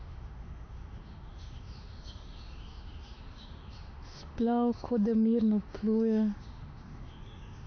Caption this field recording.
spoken words, sunday spring afternoon